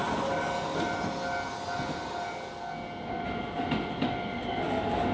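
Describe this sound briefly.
A Japanese level crossing's warning bell rings steadily while a Keisei electric commuter train rumbles past, its wheels clattering on the rails.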